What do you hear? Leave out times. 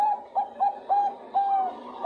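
Bangkok-strain zebra dove (perkutut) cooing.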